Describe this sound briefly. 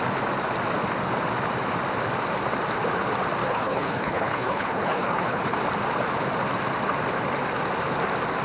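Water of a small rocky waterfall cascading over boulders into a pool.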